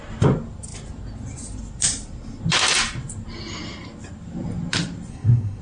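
Small hard plastic objects clicking and knocking against a hard tabletop as a two-part epoxy syringe is picked up and handled. There are a few sharp separate clicks and a short rattle about three seconds in.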